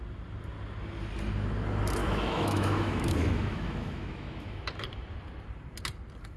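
A car's noise swelling to a peak about two and a half to three and a half seconds in and then fading, as when a car passes, over a steady low hum, with a few light clicks.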